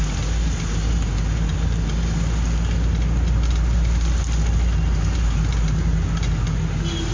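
Vehicle engine running steadily with road noise, heard from on board while driving down a street. A brief horn toot comes near the end.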